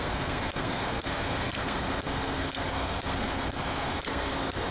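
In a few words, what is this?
ticking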